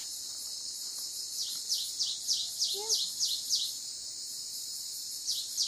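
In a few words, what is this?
insect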